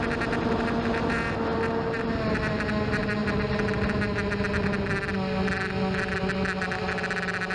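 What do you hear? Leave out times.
Blade 200QX quadcopter's motors and propellers buzzing, heard from a camera mounted on the craft. Several motor tones slide up and down and cross each other as the throttle changes.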